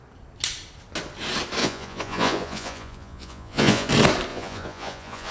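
A cardboard shipping box being opened by hand: cardboard and plastic packaging rustling and crinkling in irregular bursts. It starts suddenly about half a second in, and the loudest crackles come around three and a half seconds in.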